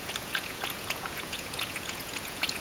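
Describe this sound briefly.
Ragdoll cat lapping water from a bowl.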